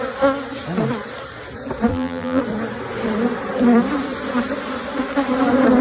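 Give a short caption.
Many honeybees buzzing at an opened hive: a dense hum of overlapping, wavering tones.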